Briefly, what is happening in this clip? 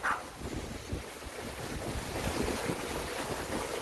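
A Maltese dog gives several short barks, some in pairs, over the steady rush of a shallow mountain stream.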